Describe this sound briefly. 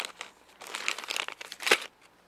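Clear plastic parts bags crinkling and rustling in bouts as they are handled and opened to get out small headlight-adjuster springs and plastic clips.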